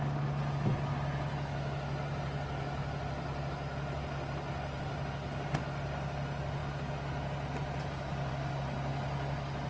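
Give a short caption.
A vehicle engine idling steadily, with a few light clicks over it.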